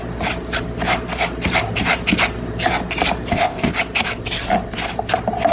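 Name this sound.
spatula stirring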